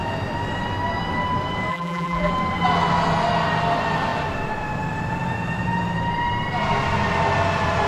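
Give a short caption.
A siren wailing.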